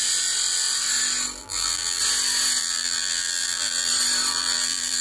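Large steel nail pressed hard against the spinning stone wheel of a Parkside PDOS 200 double bench grinder, giving a steady, high grinding hiss. The grinding briefly breaks off about one and a half seconds in, then carries on.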